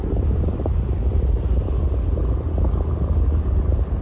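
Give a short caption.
Wind rumbling on the microphone, with a steady high chirring of insects in the grass going on throughout.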